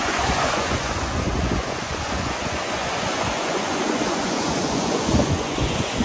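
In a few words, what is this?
ocean waves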